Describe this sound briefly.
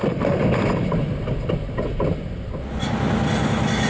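Railway cars rolling directly over the track, their wheels clattering on the rails.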